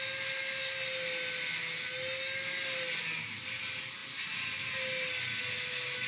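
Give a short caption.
Small handheld electric power tool running steadily with its motor whine at an even pitch, working against the wood of a counter.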